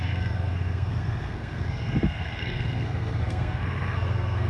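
Engine droning steadily with a deep low hum.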